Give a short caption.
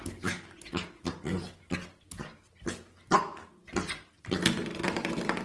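Welsh corgi puppy growling and yapping in play. Short growls and yaps come in quick succession.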